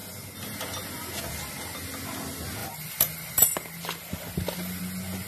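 Metal brake pads and their clips clicking and clinking against the caliper bracket as they are worked out by hand: a few sharp clicks about two and a half seconds in, then some lighter ones.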